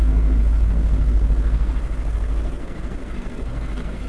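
Steady low rumble or hum with no speech over it, loud and deep, with faint higher hum tones above it; it eases a little near the end.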